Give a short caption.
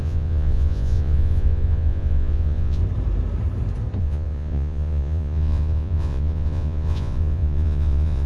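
Car driving along a road, heard from inside the cabin: a steady low rumble of engine and road noise, with a few small clicks and knocks.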